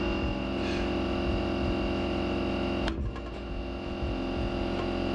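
Pneumatic air hammer chattering in a fast, steady buzz against a steel rivet in a truck frame crossmember, working to drive it out. It cuts off about three seconds in with a sharp metallic knock, and another sharp knock comes near the end.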